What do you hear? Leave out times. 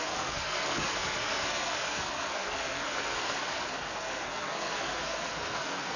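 Passenger coaches rolling away over wet track make a steady rushing, hissing noise that swells and ebbs.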